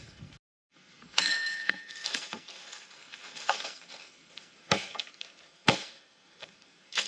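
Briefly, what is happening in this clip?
Dry sticks and branches snapping and cracking as they are broken up, with rustling of twigs and dry leaves between the breaks. The cracks come irregularly, in many sharp snaps.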